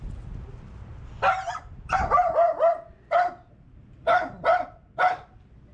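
A dog barking in short, sharp barks, about nine in all, starting about one and a half seconds in, with four in quick succession and the rest spaced out.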